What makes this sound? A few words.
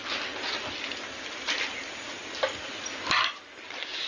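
papad press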